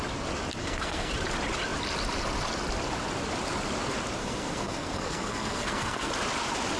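Wind rumbling on the microphone over small waves washing against the rocks of a jetty, with a few sharp clicks.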